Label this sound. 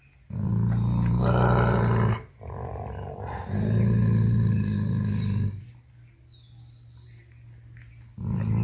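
dog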